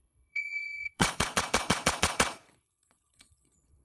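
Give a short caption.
A shot timer's start beep.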